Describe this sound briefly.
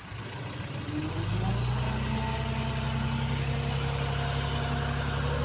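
Heavy diesel engines of earthmoving machines running.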